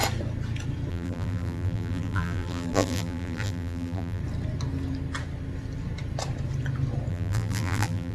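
Close-up eating sounds: quiet chewing with scattered small clicks and taps of a plastic fork on a takeout bowl and foil, over a steady low hum. The sharpest click comes about three seconds in.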